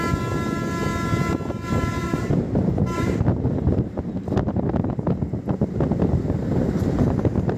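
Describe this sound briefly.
Steady engine and road noise inside a moving bus.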